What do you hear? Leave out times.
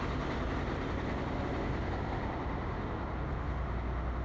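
Coach bus diesel engine running with a steady low hum.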